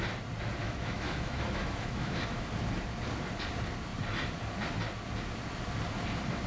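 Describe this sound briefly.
Interior of a PATCO rapid-transit railcar running at speed: a steady rumble with a faint steady tone over it and irregular clicks of the wheels passing over the track.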